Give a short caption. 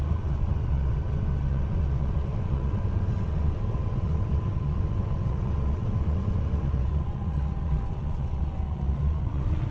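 Volvo B9TL double-decker bus's diesel engine and drivetrain heard from inside the moving bus.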